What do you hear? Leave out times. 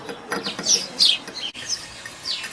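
Birds chirping over and over.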